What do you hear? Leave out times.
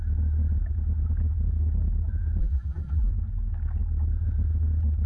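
Wind buffeting the kayak-mounted camera's microphone: a loud, steady low rumble.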